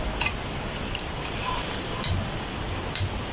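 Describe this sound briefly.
Lock pick and tension wrench clicking faintly in a cross lock as its pins are picked: a few sharp, separate clicks.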